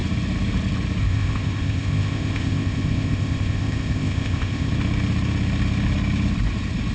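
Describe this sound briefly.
Motorcycle engine running steadily while riding in a slow procession of motorcycles, heard from the rider's seat.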